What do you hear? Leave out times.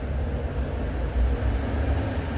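Low engine rumble.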